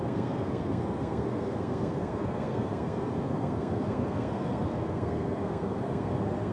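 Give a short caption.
Steady, loud, low rumbling roar of a tornado's wind, with a faint hum under it.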